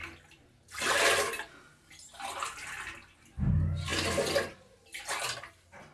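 Water poured from a steel tumbler into an aluminium pressure cooker of dal, in about five short pours one after another: water being measured in glass by glass before pressure cooking.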